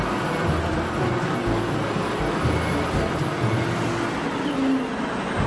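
Caterpillar wheel loader's diesel engine running under load as the bucket digs into and lifts a pile of sand, a steady heavy mechanical noise with a faint high whine over it.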